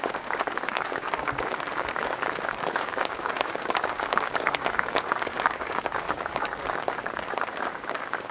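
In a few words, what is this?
crowd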